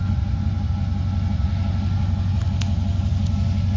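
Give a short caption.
LS2 V8 crate engine in a 1967 Camaro idling steadily.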